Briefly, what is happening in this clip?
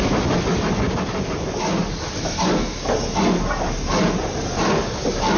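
Steam locomotive working a train, with steam hiss over a fast, even beat.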